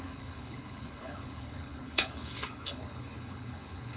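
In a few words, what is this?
tongs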